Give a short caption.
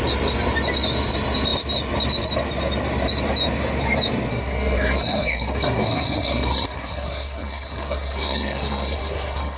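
Crawler bulldozer pushing a load of dirt and rock: the diesel engine runs under load while the steel tracks squeal and clank.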